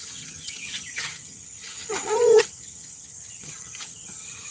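A single short animal call, rising and then falling in pitch, about two seconds in, over a faint outdoor background.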